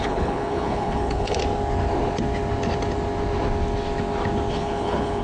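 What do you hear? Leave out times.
Steady mechanical hum with two constant tones.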